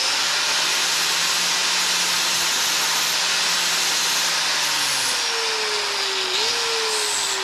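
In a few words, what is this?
power tool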